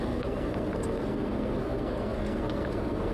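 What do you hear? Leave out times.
Steady engine and road noise heard inside a moving vehicle, a low even rumble with a few faint ticks.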